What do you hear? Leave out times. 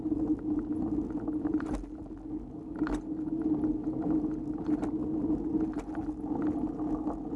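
Mountain bike rolling fast along a dirt trail: a steady tyre hum with frequent clicks, rattles and knocks as it goes over bumps, a few of them sharper.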